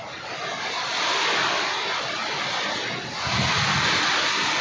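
Rain falling, a steady hiss that swells twice, with a low rumble of wind on the microphone about three and a half seconds in.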